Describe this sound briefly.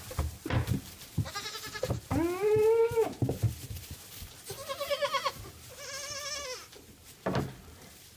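Nubian goat kids bleating: several separate wavering calls at intervals.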